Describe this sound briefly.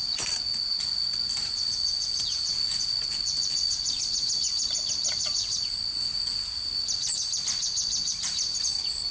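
Insects chirping outdoors: a steady high-pitched drone with rapid trills coming and going. A few sharp knocks cut in.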